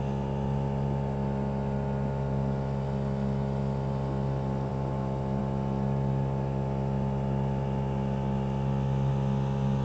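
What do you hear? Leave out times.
Small boat's outboard motor running at a steady speed while cruising.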